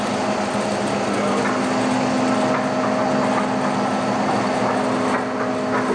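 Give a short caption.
TOS SU125 heavy engine lathe running, its motor and headstock gearing giving a steady hum with a gear whine.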